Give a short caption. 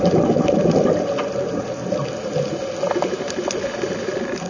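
Scuba diver breathing through a regulator underwater.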